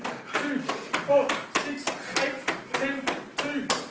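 Karate punches landing one after another on the chest through a cotton gi, about three sharp slaps a second, with voices heard between the strikes.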